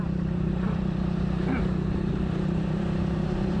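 Motorcycle engine running steadily at a constant cruising speed of about 20 mph, heard close to the rider, with road and wind noise.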